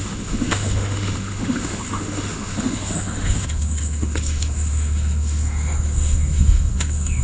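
Kayak underway on the water while trolling: a low steady hum of wind and water on the microphone that shifts and grows louder about three seconds in, with scattered small clicks and a few faint bird chirps.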